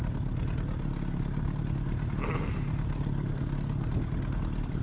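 Boat outboard motor running steadily at trolling speed, a low even drone.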